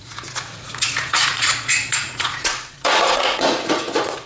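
Hard plastic mounting pieces being handled and set down: a run of light clicks and clatter, with a louder rustling scrape about three seconds in.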